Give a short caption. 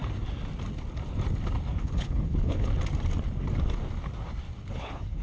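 Canyon Sender downhill mountain bike ridden fast down a dirt trail: wind rumbling on the microphone, tyres on loose dirt and a steady run of knocks and rattles from the bike over the bumps.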